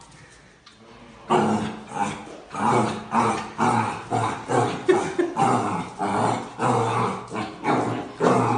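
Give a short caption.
Puppy barking repeatedly at its own reflection in a mirror.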